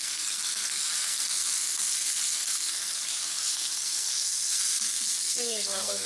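Black sea bass fillets sizzling in hot olive oil in a nonstick frying pan. Metal tongs click and scrape against the pan now and then as the fillets are turned.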